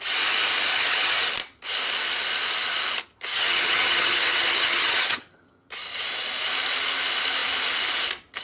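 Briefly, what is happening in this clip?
Metabo SB 18 LTX cordless drill drilling a hole through a plastic cistern part.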